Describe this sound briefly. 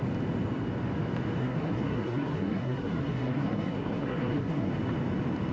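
Jet airliner cabin noise on final approach: a steady rush of engine and airflow heard from inside the passenger cabin, with a few faint steady engine tones.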